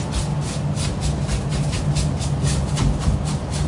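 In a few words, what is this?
brush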